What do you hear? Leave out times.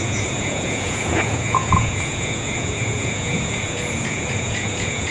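Night insects, crickets among them, chirring steadily in several high, constant pitches.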